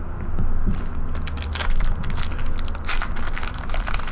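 Foil trading-card pack wrapper crinkling and tearing as it is opened by hand, a dense run of irregular crackles starting about half a second in.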